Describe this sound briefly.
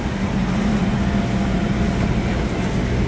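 Steady low mechanical hum of a cafeteria serving area, with a couple of faint sharp clinks.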